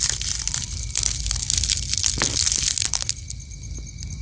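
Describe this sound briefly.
Roasted shell of a charcoal-barbecued giant river prawn crackling and tearing as hands pull it apart.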